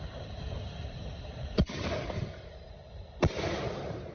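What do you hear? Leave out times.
Two aerial fireworks bursting overhead.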